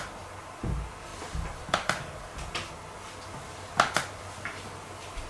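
Clicks from the ASUS FX503VM laptop's touchpad, several sharp clicks mostly in close press-and-release pairs about two seconds apart. There are a couple of soft low thumps about a second in.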